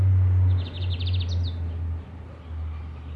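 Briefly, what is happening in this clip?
Small birds chirping.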